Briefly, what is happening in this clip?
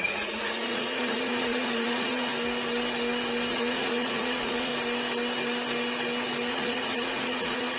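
Electric mixer grinder with a stainless steel jar blending curd, sugar and milk into lassi.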